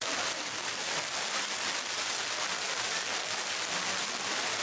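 Steady rain falling, an even hiss that cuts out for an instant about a quarter of a second in.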